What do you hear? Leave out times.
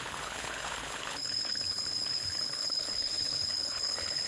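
Pork stew simmering and bubbling in a wok.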